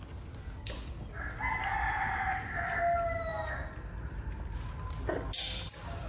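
A rooster crowing once in a long, slightly falling call. Near the end come two short, sharp high-pitched sounds about half a second apart, louder than the crow.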